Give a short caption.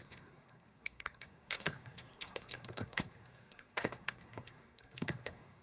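Typing on a computer keyboard.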